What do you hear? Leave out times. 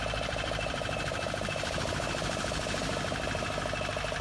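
Tractor's diesel engine running steadily with a rapid knocking chug, hauling a fishing boat up the beach on a rope.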